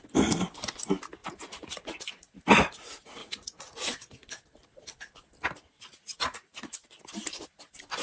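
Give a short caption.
Close-up eating sounds of lamb shank being chewed and sucked off the bone: irregular wet smacks and clicks.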